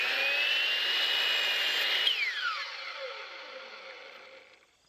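DeWalt 12-inch mitre saw with a Diablo 44-tooth carbide blade cutting through oak molding, its motor whine rising to a steady high pitch. About two seconds in the trigger is released, and the pitch falls steadily as the blade coasts down, fading out near the end.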